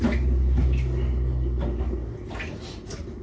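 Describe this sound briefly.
Water running steadily.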